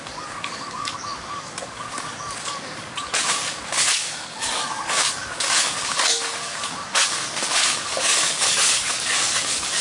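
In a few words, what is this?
dry leaves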